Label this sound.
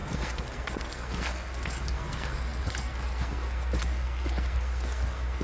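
footsteps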